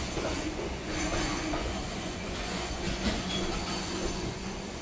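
JR Freight container train's flat wagons (Koki 107 type) rolling past on the rails, a steady noise of wheels on track with a faint hum.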